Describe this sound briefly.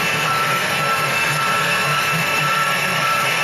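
Portable line boring machine turning its boring bar while the cutter takes a cut through a worn pivot bore, boring the oval hole back round and oversize before bore welding. It makes a steady whine with a high tone and a faint low pulsing underneath.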